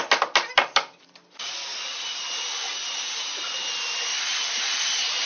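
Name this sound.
power tools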